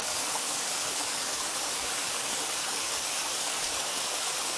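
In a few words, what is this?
waterfall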